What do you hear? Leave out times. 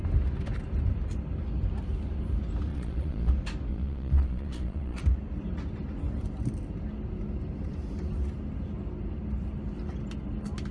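Cabin noise of an Airbus A320 rolling along the taxiway after landing: a steady low rumble of engines and wheels.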